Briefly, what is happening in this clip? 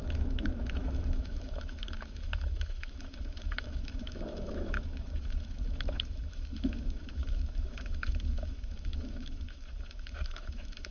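Underwater ambience through a camera housing: a steady low rumble of water moving against the housing, with faint scattered clicks and crackles over it.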